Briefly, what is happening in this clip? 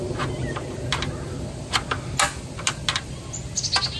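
Scattered sharp clicks and clinks from a portable butane camp stove and cookware being handled, about a dozen knocks spread out, a couple of them ringing briefly like metal.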